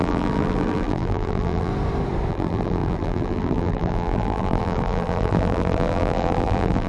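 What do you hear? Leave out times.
Aprilia Tuono V4R's V4 engine through an Ozdany aftermarket exhaust, idling steadily.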